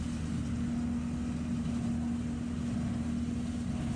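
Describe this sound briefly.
ODB LCT650 truck-loader leaf vacuum running steadily, its engine and fan giving a constant hum as leaves are raked into the suction hose.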